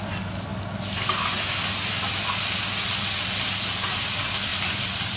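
Capsicum frying in a steel pan over a high gas flame: a loud, steady sizzling hiss that jumps up suddenly about a second in, with a steady low hum beneath it.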